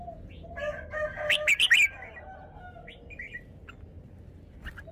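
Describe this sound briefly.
Red-whiskered bulbul singing.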